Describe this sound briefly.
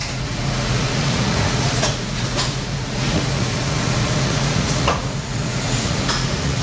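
Kautex KEB 200 continuous extrusion blow molder running: a steady hiss over a low hum.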